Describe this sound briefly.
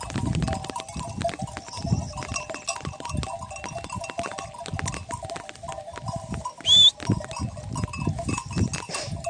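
A flock of grazing sheep bleating steadily, with many small clicks.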